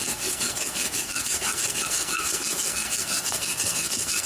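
Balsam fir bow drill at work: the spindle is spun in the fireboard by quick back-and-forth bow strokes, making a steady rhythmic rasping squeak at about five strokes a second. The wood is grinding hot enough to smoke as he works for an ember.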